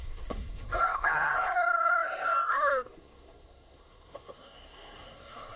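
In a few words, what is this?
rooster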